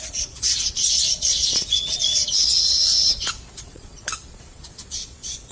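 Baya weavers chattering and chirping, densest in the first half, with a loud buzzy call held for about a second near the middle, then scattered chirps.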